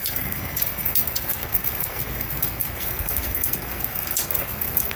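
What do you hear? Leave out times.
Steady rain falling on wet pavement and surfaces, with many sharp drop ticks.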